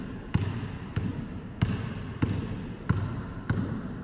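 A basketball dribbled low on a hardwood gym floor in an in-and-out crossover drill: seven evenly spaced bounces, about two-thirds of a second apart, each echoing briefly in the gym.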